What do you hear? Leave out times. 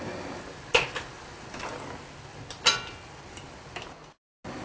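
Mussel shells clinking against a metal pan and utensil as the opened mussels are picked out one at a time.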